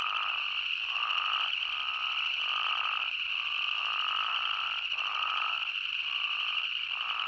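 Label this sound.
toad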